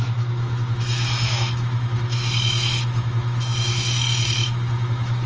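Wood lathe running with a steady hum while a narrow steel turning chisel cuts rings into a small spinning wooden thimble: three scraping cuts, each about a second long, starting about half a second in.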